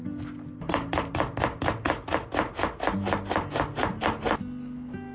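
Kitchen knife chopping leafy green stalks on a cutting board: quick, even strokes, about four a second, starting about a second in and stopping after about three and a half seconds.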